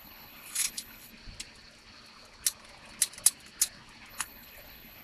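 Cordless brad nailer driving nails into cedar plywood: a handful of sharp, separate clicks, three of them in quick succession a little past the middle.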